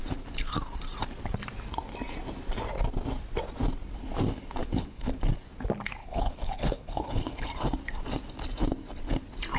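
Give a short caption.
Ice being bitten and chewed close to a clip-on microphone.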